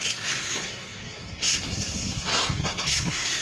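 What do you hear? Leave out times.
Pull-back toy truck's spring motor whirring in several short bursts as its wheels are dragged back over a woven bamboo mat and it is let go to run.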